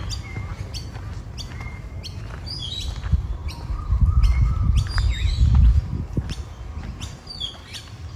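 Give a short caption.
Birds chirping.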